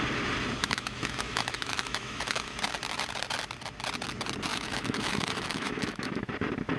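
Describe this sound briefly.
Texas Outlaw 'Misunderstood' fireworks fountain spraying sparks: a continuous hiss with crackling.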